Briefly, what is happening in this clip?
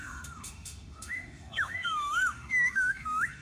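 Caged laughingthrush singing.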